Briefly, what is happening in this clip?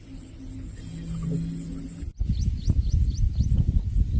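Outdoor ambience at a lakeshore.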